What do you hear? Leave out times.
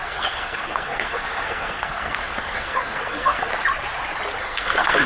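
Swift, swollen river water running steadily.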